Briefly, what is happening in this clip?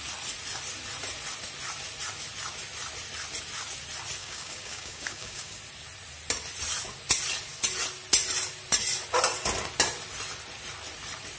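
Wet onion, ginger, garlic and tomato masala paste dropped into hot mustard oil in a steel karai.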